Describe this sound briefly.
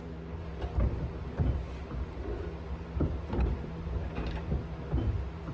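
Manual slip roll rolling a sheet-steel cone section.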